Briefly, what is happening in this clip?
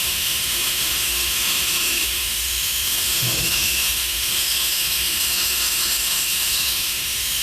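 Electric nail drill (e-file) filing acrylic nails: a steady motor whine under a dense, high grinding hiss.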